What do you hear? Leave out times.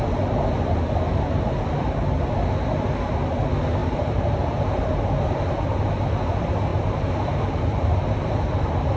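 Doha Metro train running at speed through an underground tunnel, heard from inside the front carriage: a steady, loud rumble and rush of wheels on rails.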